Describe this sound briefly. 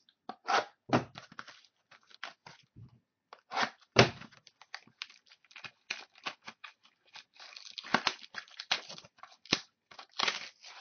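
Hands handling trading cards and their packing: irregular rustling, crinkling and tearing of plastic and tape, with sharp clicks.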